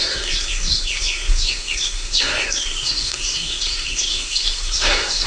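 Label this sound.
bird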